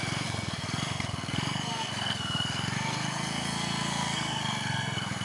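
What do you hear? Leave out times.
Small commuter motorcycle engine running at low revs, its note rising and falling as the bike is edged slowly through floodwater.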